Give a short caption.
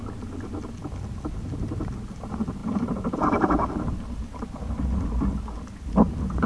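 Water splashing and sloshing around a spearfisher at the surface as he hauls in a speared fish on the spear's line.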